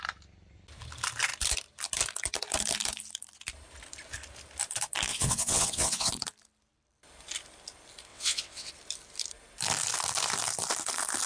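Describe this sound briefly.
A car tyre rolling slowly over a series of objects, such as a hard plastic toy and crunchy snack sticks, cracking and crunching them in separate bursts, some short and sharp, some drawn-out crackles.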